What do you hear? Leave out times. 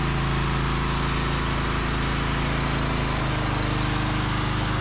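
Small gas engine driving a spray-tender transfer pump, running steadily while liquid is pumped through the flow meter at about 16 gallons a minute.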